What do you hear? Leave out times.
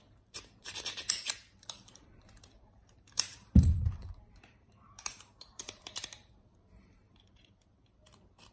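Steel lock picks scraping and clicking inside padlock keyways in short irregular runs.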